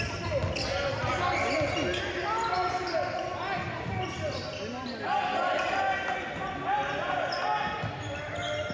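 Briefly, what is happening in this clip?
Basketball game in a gym: a ball bouncing on the hardwood court while players, benches and spectators talk and call out, all echoing in the large hall.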